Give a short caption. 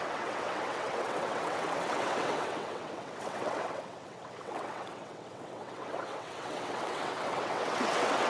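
Small waves breaking and washing up a sandy beach among rocks.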